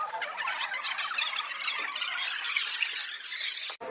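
Several young women's voices reciting different monologues all at once, overlapping into a high-pitched jumble with no single voice clear; it cuts off abruptly near the end.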